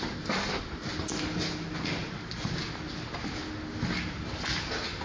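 A few scattered sharp clicks and knocks, the clearest about one and a half seconds in and about four and a half seconds in, over a faint steady hum.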